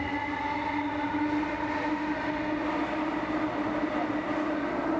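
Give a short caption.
KCR MLR electric multiple unit motor car running at speed, its nose-suspended traction motors and gears giving a steady whine over the rumble of the wheels on the rails.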